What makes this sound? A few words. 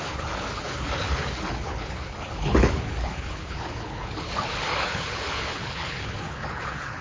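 freight train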